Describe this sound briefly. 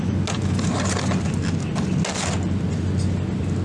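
A knife and cleaver striking a thick round wooden chopping block: single sharp knocks at irregular intervals.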